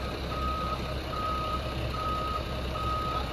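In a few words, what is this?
reversing alarm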